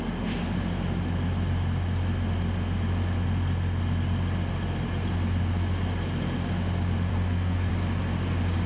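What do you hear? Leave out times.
Northern class 195 diesel multiple unit running slowly into the platform on its underfloor diesel engines.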